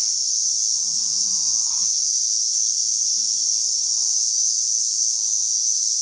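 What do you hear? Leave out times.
A shallow forest stream babbling over pebbles.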